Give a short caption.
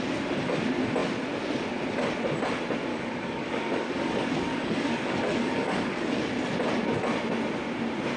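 Corail passenger coaches rolling past along the platform.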